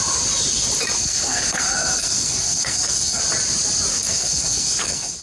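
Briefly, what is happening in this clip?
Insects trilling steadily, with a few faint clicks of utensils on plates.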